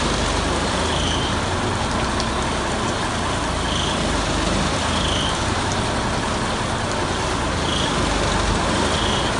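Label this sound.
truck engine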